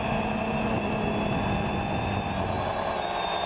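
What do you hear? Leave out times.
X580 quadcopter's electric motors and propellers whining in flight, heard from its onboard camera, the pitch drifting up and down with throttle.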